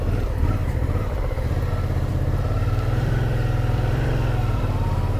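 Suzuki V-Strom 650's V-twin engine running steadily at low road speed. Its note swells slightly in the middle and eases off near the end as the bike slows.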